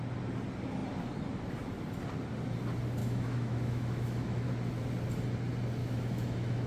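Steady low machine hum with a rushing noise behind it, unchanging and fairly loud.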